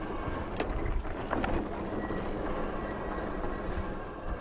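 Super73 electric bike ridden over rough, rutted dirt: a steady low rumble of riding, with a few sharp knocks and rattles as it goes over bumps.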